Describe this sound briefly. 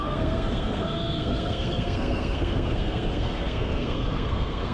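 Indoor rental go-kart running at speed through the turns, heard from the driver's seat: a loud, steady rush of noise with a whine that wavers up and down in pitch.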